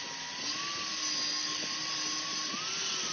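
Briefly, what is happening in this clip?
Angle grinder with a sanding disc running against a spinning wooden vase blank on a lathe, its motor whine dipping and rising in pitch as the disc is pressed on and eased off.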